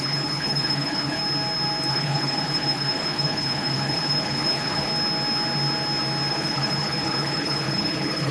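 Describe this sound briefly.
Stepper motors of a DIY CNC router driving the axes along their lead screws in a homing move.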